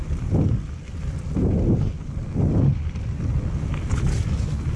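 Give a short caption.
Wind buffeting the microphone as a Haibike Nduro e-mountain bike rolls fast down a wet gravel trail. The low rumble runs steadily, broken by short clatters from the tyres and the bike over loose stones.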